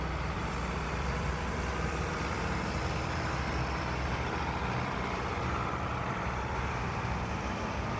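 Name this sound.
tractor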